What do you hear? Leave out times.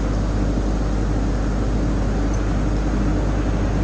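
Steady low hum with a hiss over it, unchanging and with no speech: the background noise of an old lecture recording during a pause.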